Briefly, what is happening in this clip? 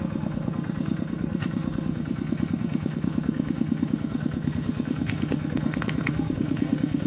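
A small engine running steadily nearby, an even low throb, with a few sharp clicks of a metal spoon against the wok.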